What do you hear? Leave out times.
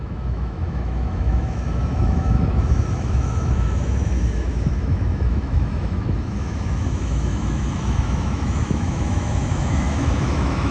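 Large diesel farm tractors driving past one after another.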